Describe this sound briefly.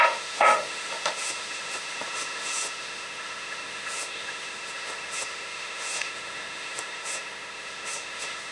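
Marinated mutton frying in hot oil in a clay pot, a steady crackling sizzle.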